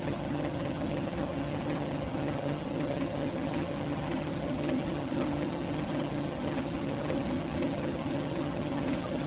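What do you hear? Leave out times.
A steady machine hum, a motor running without change, with a low drone and a higher tone held above it.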